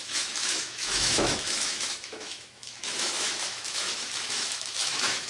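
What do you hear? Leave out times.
Plastic wrapping crinkling and styrofoam packing rubbing as a CyberPower UPS is pulled out of its packaging, broken by a few dull knocks.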